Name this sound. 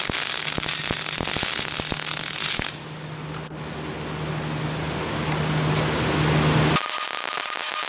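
MIG welder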